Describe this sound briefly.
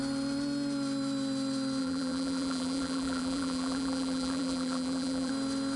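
TBS Discovery quadcopter's brushless NTM motors and propellers humming steadily in flight, heard close up from the camera on its own frame. The pitch dips and rises slightly a couple of times as it banks and settles into a hover.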